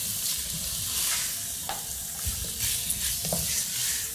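Diced chicken, onion and garlic sizzling in hot oil in a nonstick pot, stirred with a wooden spoon that scrapes and taps against the pan, with a couple of sharper clicks midway.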